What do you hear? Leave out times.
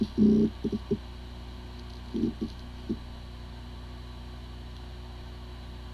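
Hard disk drive running.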